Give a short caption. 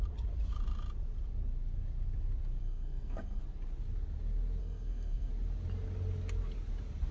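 Car driving slowly, heard from inside the cabin: a steady low rumble of engine and tyres on the road, with a few short knocks and rattles along the way.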